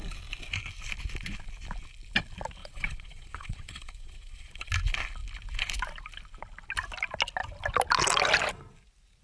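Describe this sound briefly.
Water gurgling and sloshing, with many irregular clicks and knocks over a low rumble.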